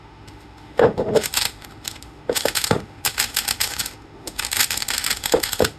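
Plastic Pyraminx puzzle being turned by hand: quick runs of sharp plastic clicks and clacks in four or so bursts, with short pauses between.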